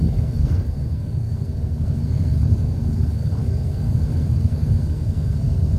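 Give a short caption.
Steady low rumble of road and engine noise heard from inside a moving vehicle at highway speed.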